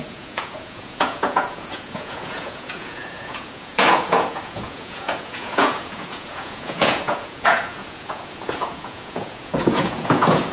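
Handling noise: irregular clicks, knocks and rustles as a power cord and its new plug are moved about, with a few sharper knocks in the middle and a quick cluster near the end.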